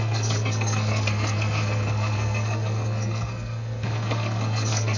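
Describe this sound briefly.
Diesel engine of a heavy earthmoving machine working under load.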